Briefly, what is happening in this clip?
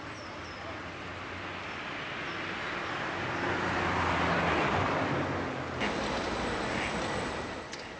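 Outdoor ambience with a steady low wind rumble on the microphone.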